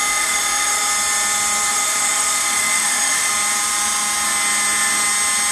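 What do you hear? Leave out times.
Small CNC router's spindle motor running steadily as the bit carves into a white slab: a continuous high whine made of several steady tones over a cutting hiss, unchanging throughout.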